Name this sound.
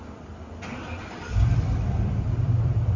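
truck engine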